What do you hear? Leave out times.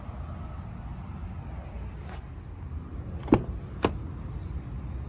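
Low steady outdoor rumble with a handful of sharp clicks and taps at irregular intervals.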